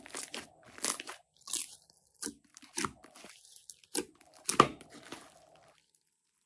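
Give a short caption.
Fluffy slime being squeezed and kneaded by hand: wet squishes and sharp air-bubble pops and clicks in quick clusters, with a couple of short pauses.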